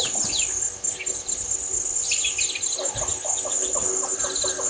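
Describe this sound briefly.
Bushveld ambience: several small birds chirping and trilling over a steady, high-pitched insect drone.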